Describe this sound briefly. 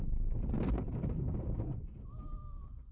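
Road-vehicle noise picked up by a dashcam.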